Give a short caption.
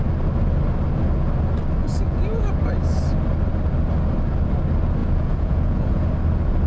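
Steady low drone of a Mercedes-Benz Atego 3030 truck's diesel engine and road noise heard from inside the cab while cruising on the highway, with a few short ticks.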